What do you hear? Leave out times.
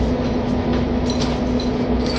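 Steady machine hum with a fixed low tone, like a fan or blower running, under scattered light clicks and taps.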